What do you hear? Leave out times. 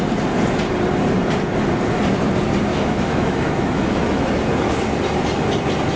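Loud steady running of a tuna boat's fish conveyor and deck machinery, with a continuous hum and irregular rattling knocks as whole tuna drop down the metal chute into the chilled-water hold.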